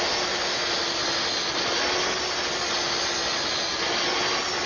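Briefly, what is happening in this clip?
Angle grinder with a 40-grit ceramic flap disc switched on.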